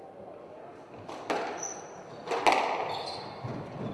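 A squash rally starting about a second in: sharp cracks of racket striking ball and ball striking the walls, four in quick pairs, ringing in the hall, with short squeaks of court shoes on the wooden floor.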